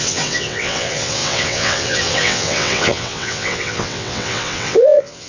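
A steady rushing noise with faint chirps of small birds. About five seconds in, a puter pelung (Barbary dove) gives a short, loud coo note, and its long drawn-out coo begins right at the end.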